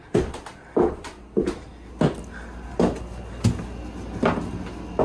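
Footsteps with hard heel strikes on a wooden floor, about ten steps at an even walking pace, in a small room.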